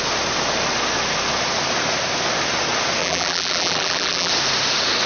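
Shelled corn pouring from a grain auger's spout into an aluminium hopper-bottom grain trailer, a steady rushing hiss, with the tone shifting slightly about three and a half seconds in.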